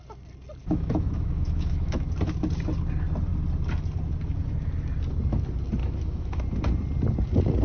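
Steady low rumble of the phone being moved and handled, starting suddenly about a second in, with scattered knocks and rattles as the netted kingfish are brought into the boat.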